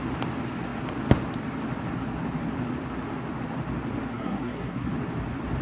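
Steady rushing background noise, with one sharp click about a second in.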